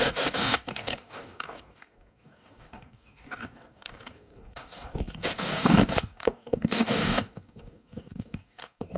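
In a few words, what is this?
cordless drill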